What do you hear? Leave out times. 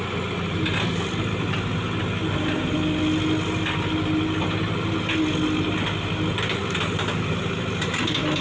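Case 851EX backhoe loader's diesel engine running steadily while the backhoe digs, with a whine that rises in and drops out several times as the arm works. A few short knocks are heard as the bucket handles earth.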